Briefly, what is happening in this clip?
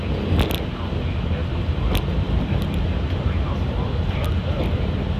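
Walt Disney World Mark VI monorail heard from inside the cabin while travelling: a steady low rumble from the running gear, with occasional sharp clicks and rattles.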